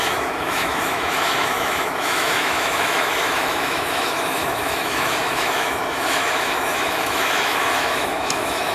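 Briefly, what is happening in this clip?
Handheld gas torch burning with a steady rushing hiss while its flame heats a crack in a cast-iron stove plate.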